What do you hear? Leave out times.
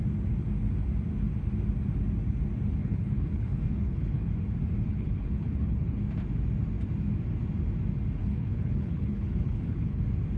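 Steady in-cabin rumble of a Boeing 737-900ER on final approach, heard from a window seat over the wing, with a steady hum from its CFM56-7B turbofans running underneath.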